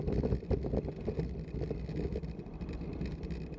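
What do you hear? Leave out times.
Bicycle riding over cobbles, picked up through a handlebar-mounted action camera.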